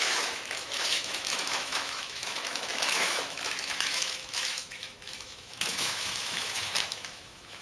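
Paper wrapping rustling and crinkling in irregular bursts.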